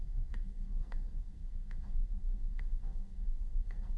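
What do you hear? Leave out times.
Typing on an iPad's on-screen keyboard.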